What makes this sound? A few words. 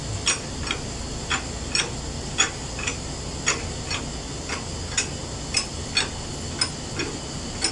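clicks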